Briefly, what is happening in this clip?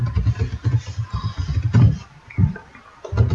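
Typing on a computer keyboard: two runs of keystrokes with a short pause between.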